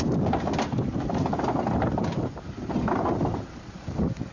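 Nissan hatchback driving slowly across the wooden plank deck of a river pontoon ferry, its tyres rumbling and knocking over the boards, dropping off about three and a half seconds in as it passes. Wind buffets the microphone throughout.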